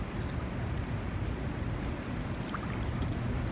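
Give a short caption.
Wind-driven ripples lapping and splashing at a pond's shoreline among sticks and a fallen log, a steady wash of water, with a low rumble of wind on the microphone.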